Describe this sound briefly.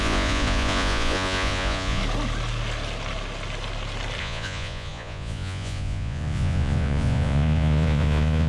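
Engines of off-road 4x4s working on a muddy trail.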